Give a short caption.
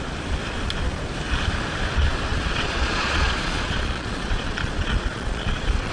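Wind buffeting the microphone in a steady low rumble.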